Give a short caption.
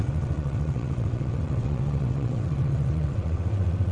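Peterbilt semi truck's diesel engine pulling steadily, with a constant low hum and a thin high whine.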